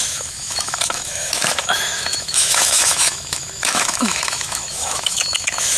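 A cleaver cutting up a whole roast chicken: crisp skin crackling and sharp cracks of joints and bones breaking, the two loudest snaps about one and a half and three and a half seconds in, then a quick run of smaller cracks near the end.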